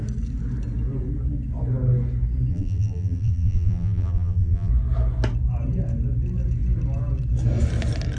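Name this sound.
glass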